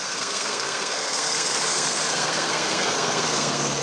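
Heavy six-wheel vacuum tanker truck (sewage truck) driving slowly past with its diesel engine running, a steady engine sound that grows gradually louder as it comes closer.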